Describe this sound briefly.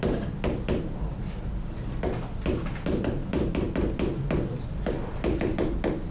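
Stylus tapping and clicking on an interactive whiteboard while equations are handwritten.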